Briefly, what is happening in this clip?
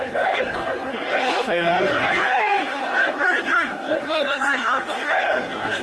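Several men's voices shouting and talking over one another at once, raised and overlapping throughout, as players argue and are pulled apart in a scuffle.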